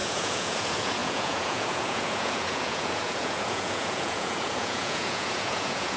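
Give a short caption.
Waterfall white water rushing steadily past rocks, a constant even rush.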